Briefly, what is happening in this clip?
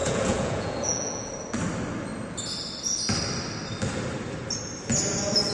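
A basketball bouncing on a gym court in several sharp thuds.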